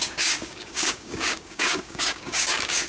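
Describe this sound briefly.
Handling a plastic jar of slip: scrapes, rubs and a run of quick clicks and knocks as the jar is picked up and its lid unscrewed.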